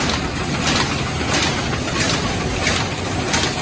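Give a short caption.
Fully automatic kraft paper bag making machine running.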